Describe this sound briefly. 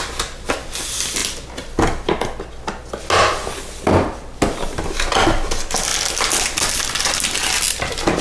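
Foil trading-card packs crinkling and a cardboard card box being opened and handled, with a few sharp knocks among the rustling.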